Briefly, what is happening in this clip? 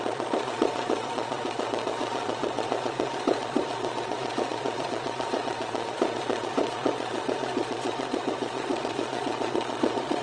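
Kenmore 158.1914 sewing machine running steadily at speed while stitching free-motion zigzag: a rapid, even patter of needle strokes over a constant motor hum.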